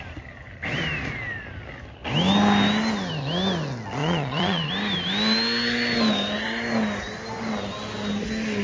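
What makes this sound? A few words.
string trimmer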